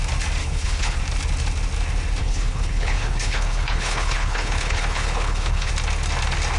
Yville-sur-Seine, France - Hopper dredger emptying
An hopper dredger cleans the Seine bed every day. One of this boat, called the Jean Ango, is berthed here like on the left on the aerial view. This hopper dredger is pushing the collected stones in an abandoned quarry, using two big metal tubes. Pushing the stones makes enormous noises and a very staggering nuisance for the neighbours. The recording contains in first the end of a cuve and at the middle of the time, a new tank. It was hard to stay here as the sound level was high. The boat volume is 5000 m³. It makes this nuisance during a very long time and also by night.